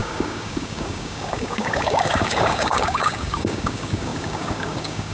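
Water splashing and dripping as a largemouth bass is released over the side of a boat and kicks away, with two sharper splashes around three and three and a half seconds in.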